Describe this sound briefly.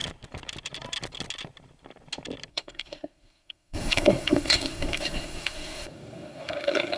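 Paintball marker firing in short volleys of sharp pops.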